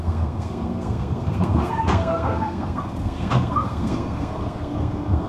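Tram running on the rails, heard from on board: a steady low rumble with a few sharp clicks and several short wheel squeals.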